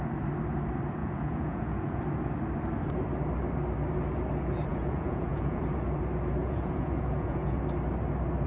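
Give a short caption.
Steady cabin noise of a Boeing 737 MAX 8 jetliner in cruise: an even rumble and rush of airflow and its CFM LEAP-1B turbofan engines, with a low hum underneath.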